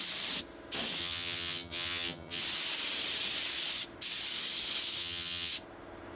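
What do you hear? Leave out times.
Paint being sprayed in repeated bursts of hiss.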